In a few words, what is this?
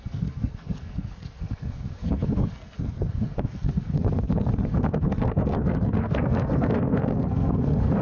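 wind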